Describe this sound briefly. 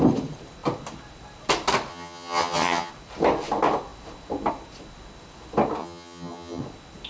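A deck of tarot cards being shuffled by hand: short, irregular bursts of cards rustling and tapping against each other.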